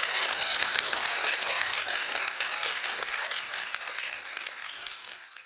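Audience applauding, loud at first and dying away over the few seconds that follow.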